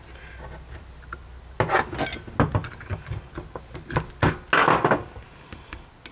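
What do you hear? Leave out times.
Flat-blade screwdriver scraping and clicking against the rusty metal seal bore of a Honda dewatering pump housing while prying out the old mechanical seal's rubber ring.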